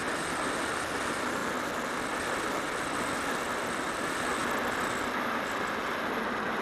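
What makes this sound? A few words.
wind noise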